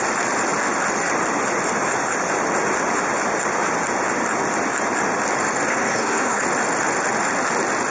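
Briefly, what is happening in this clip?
Lionhead dwarf rabbit nibbling carrot greens.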